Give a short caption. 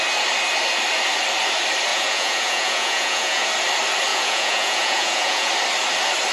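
iTeraCare THz wand's built-in fan blowing steadily, a hair-dryer-like rush of air at an even level.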